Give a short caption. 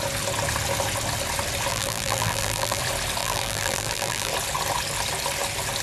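Tabletop rain fountain running: thin streams of water falling steadily from the top bar and splashing into the water-filled basin below.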